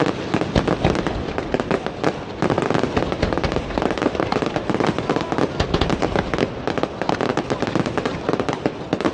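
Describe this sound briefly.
Professional aerial fireworks display: a dense, rapid barrage of launches and bursts, many sharp pops and bangs in quick succession.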